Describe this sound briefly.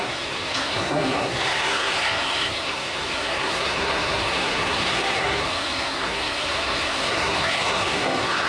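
CNC rotary transfer machine cutting a brake master cylinder body: a steady whir and hiss of spindles and coolant.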